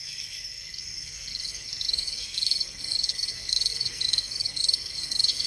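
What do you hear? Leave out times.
Crickets chirping in a steady, even run of high chirps over a continuous higher trill of other insects.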